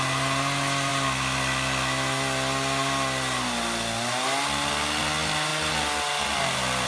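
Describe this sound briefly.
Two Stihl 088 two-stroke chainsaw powerheads running at full throttle on an 87-inch bar in a double-ended Alaskan chainsaw mill, ripping through a large redwood log.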